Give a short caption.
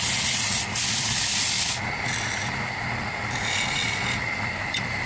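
Wood lathe running steadily while a turning wooden cylinder is hand-sanded, a constant machine hum with a steady high whine.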